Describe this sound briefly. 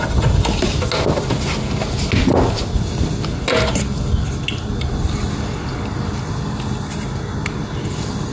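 Hands handling plastic clips, a rubber grommet, wiring and a metal bracket on a car's front end: scattered clicks and knocks.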